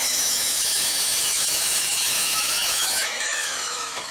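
Battery-powered mitre saw cutting through a block of western red cedar: the spinning blade bites in just after the start and cuts loudly for about three seconds. It then comes out of the wood and the motor winds down with a falling whine.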